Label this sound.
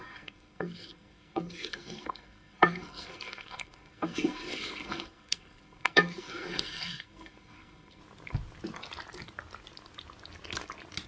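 cooking pot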